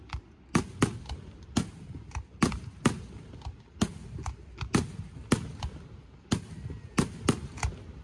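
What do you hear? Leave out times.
Aerial fireworks display: shells bursting in a rapid, irregular series of sharp bangs, some much louder than others, with stretches of hissing and crackling between them.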